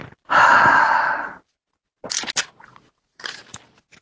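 Handling noise from a phone being moved about on a video call: a rustling hiss of about a second, then a few short, faint clicks and knocks.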